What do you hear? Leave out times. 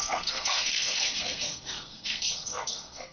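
A dog moving about close to the microphone, making a run of irregular short noisy sounds.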